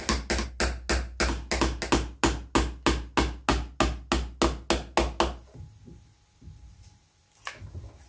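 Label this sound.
knocking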